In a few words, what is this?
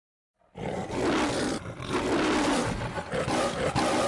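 human roar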